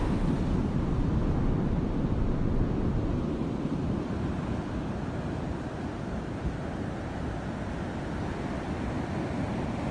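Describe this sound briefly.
Ocean surf washing in and out with wind buffeting the microphone, a steady rushing noise with a heavy low rumble.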